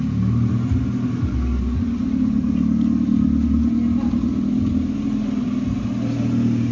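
Volkswagen Logus GLi engine running at low revs as the car creeps forward at walking pace. The sound is steady and mostly low-pitched, and it fades out near the end.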